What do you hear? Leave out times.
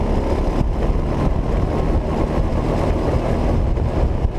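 Go-kart running at racing speed around an indoor track, heard from a camera mounted on the kart: a loud, steady rumble of motor and rushing noise, with a faint whine that rises and falls as the kart speeds up and slows through the corners.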